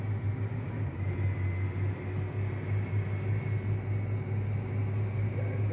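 Steady low engine drone inside the cab of a John Deere tractor pulling a vertical tillage tool across the field, with a thin, steady high-pitched tone from the GPS guidance system.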